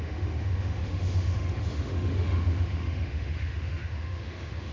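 Pan Am Railways freight train passing close by: the rumble of its diesel locomotives, easing a little after about three seconds as freight cars roll past on the rails.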